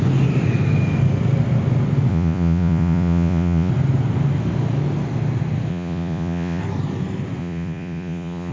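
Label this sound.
road traffic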